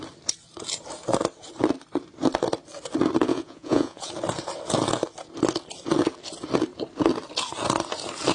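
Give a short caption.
Hard ice chunks bitten and chewed close to a clip-on microphone.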